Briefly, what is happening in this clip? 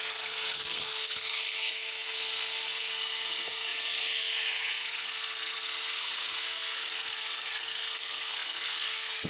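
Angle grinder running with a steady high motor whine while its grinding disc is worked against the steel head of a claw hammer, taking off rust.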